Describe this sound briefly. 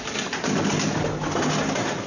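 Pigeons cooing, mixed with loud rustling and scraping noise that comes in two long stretches.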